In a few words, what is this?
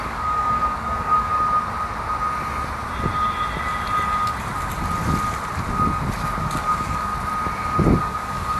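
traffic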